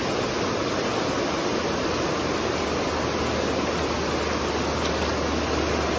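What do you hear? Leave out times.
Swollen, fast-flowing river rushing over stones, a steady even rush of water.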